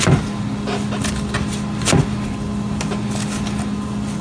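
Hands kneading a ball of corn masa dough on a plastic cutting board: two sharp thumps about two seconds apart as the dough is pressed down onto the board, with faint squeezing and rustling between them.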